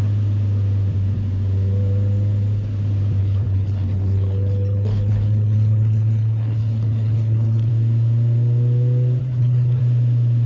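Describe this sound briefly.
Honda Civic EK coupe driving, its engine and road noise a steady low drone.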